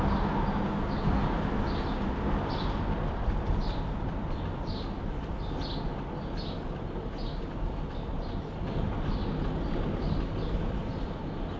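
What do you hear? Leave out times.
Steady wind and road noise from a bicycle ride.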